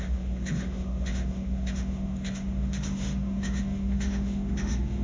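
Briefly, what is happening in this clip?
Felt-tip marker scratching on paper in quick, irregular short strokes as a shape is colored in, faint over a steady low hum.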